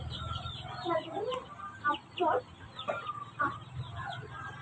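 A flock of three-week-old Sonali chicks peeping, many short, falling calls overlapping at a low level, with a few louder ones in the middle.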